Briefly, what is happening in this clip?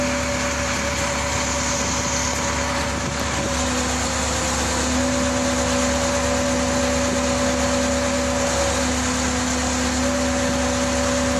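Liebherr mobile crane's engine running steadily, with a steady whine over it.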